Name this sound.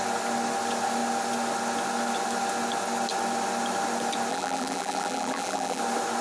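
eating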